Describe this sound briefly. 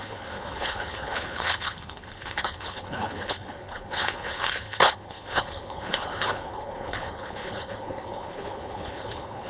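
Plastic packing wrap and bubble wrap being crumpled, crinkled and torn off by hand, in irregular crackles and rustles.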